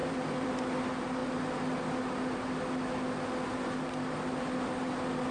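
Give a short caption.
Steady electrical hum with a few fixed tones from Southeastern Class 395 high-speed electric trains standing at the platform with their onboard equipment running.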